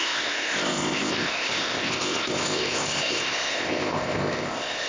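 Electric hand mixer running, its twin beaters working the first third of the flour into butter-and-egg cake batter in a glass bowl. The noise swells briefly about a second in and again around the middle.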